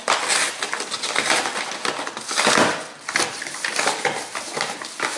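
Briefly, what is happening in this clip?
Padded paper mailing envelope being handled and torn open by hand.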